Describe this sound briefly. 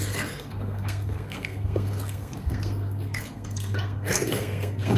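Close-up eating sounds: wet chewing and smacking of pork trotter achar with rice, slurps of gundruk soup, and many small scattered clicks, over a steady low hum.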